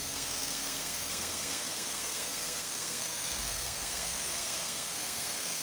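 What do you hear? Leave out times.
Electric pressure washer running with a steady hum and a thin steady tone.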